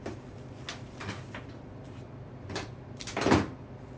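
Cut greenery and flower stems being handled and pushed into floral foam: a series of short knocks and rustles, the loudest and longest about three and a half seconds in.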